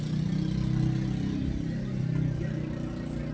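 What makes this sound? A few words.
vehicle engine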